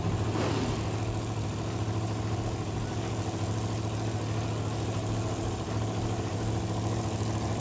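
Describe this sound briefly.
Drag-racing car engine idling loudly and steadily.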